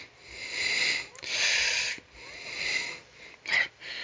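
A person breathing close to a headset microphone: three soft breaths about a second apart, then a short sharp sniff near the end.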